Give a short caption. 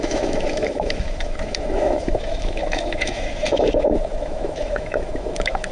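Muffled underwater sound heard through a submerged camera.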